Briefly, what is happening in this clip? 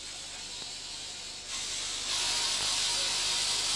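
Compressed air hissing through a charging hose as a drill hole in the rock face is loaded with explosive.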